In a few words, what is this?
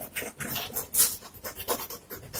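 chalk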